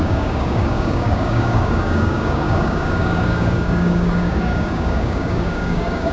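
Steady background din of a large indoor exhibition hall: an even low rumble with faint distant voices and a few thin steady tones.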